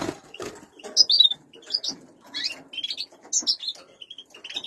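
Small cage songbirds chirping: repeated short, high chirps scattered irregularly, with a brief rustle at the start.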